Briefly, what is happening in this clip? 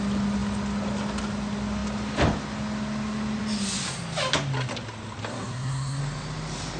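Rear-loader garbage truck's diesel engine held at a steady raised speed, as it is when driving the packer.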